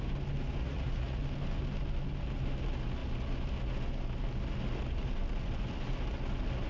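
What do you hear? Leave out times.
Car driving on a wet road in rain, heard from inside the cabin: steady tyre, road and rain noise over a heavy low rumble.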